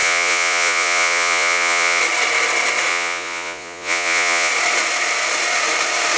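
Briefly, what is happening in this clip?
Vertical metal-cutting bandsaw running and cutting through sheet steel, the blade rasping through the metal.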